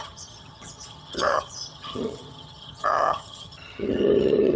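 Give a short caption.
Takin calling.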